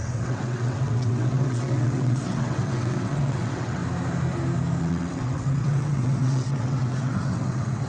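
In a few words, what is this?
welding torch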